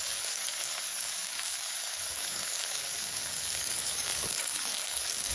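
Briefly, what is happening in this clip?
Food sizzling steadily in a hot cooking pan.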